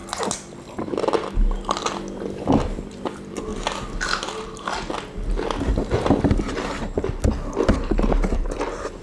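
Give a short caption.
Close-up chewing and mouth sounds of two people eating rice and fried chicken, with irregular sharp clicks.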